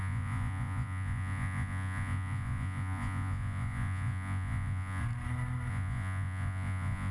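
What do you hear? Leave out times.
Snowmobile engine running at speed under the rider, its pitch rising and falling with the throttle.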